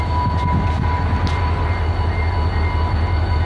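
Diesel locomotives idling close by: a steady, pulsing low engine rumble with a thin steady whine above it.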